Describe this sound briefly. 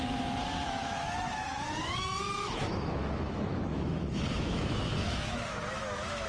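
FPV quadcopter's brushless motors whining.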